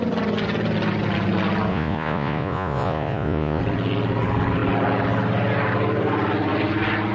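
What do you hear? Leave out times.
Single-engine piston propeller aircraft flying past.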